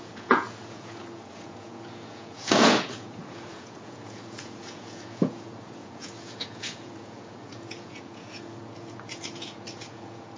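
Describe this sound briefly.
Knife cutting meat off the bone of a goat-lamb shoulder on a plastic cutting board.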